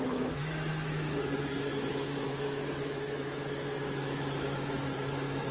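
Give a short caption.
Countertop blender motor running steadily, blending softened dog food with water and milk into a thick mush.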